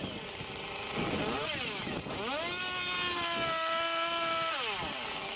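Chainsaw cutting a limb. It gives a short rev about a second in, then is revved up and held at full throttle for about two seconds before the revs fall away.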